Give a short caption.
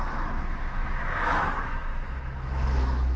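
Car cabin with steady low engine and road rumble.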